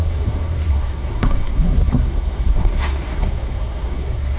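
A handful of separate computer mouse clicks, spaced irregularly, over a low steady hum.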